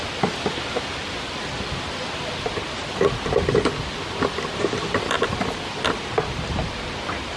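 A goat kid's hooves tapping on a wooden pallet bench as it steps along and nibbles at a hand: a scatter of small sharp clicks and knocks between about two and a half and six seconds in. Behind them runs a steady outdoor breeze hiss.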